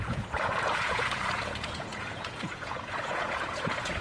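Shallow, muddy pond water splashing and trickling as people wade and grope in it for fish, with many small scattered splashes and drips.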